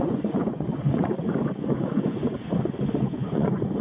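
Heavy wind buffeting the microphone, the loudest sound, over the approach of a PKP Intercity EU160 (Newag Griffin) electric locomotive and its coaches arriving at the platform.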